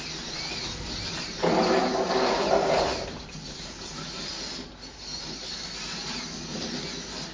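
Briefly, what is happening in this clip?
VEX robot's electric drive and arm motors whirring as it drives across the table and moves its arm.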